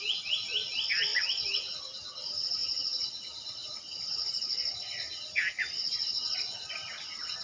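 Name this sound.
insects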